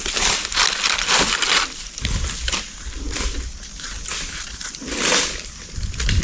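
Dry leaf litter crackling and rustling in irregular bursts as gloved hands scrape and cut into the soil with a small knife, digging out a young mushroom button.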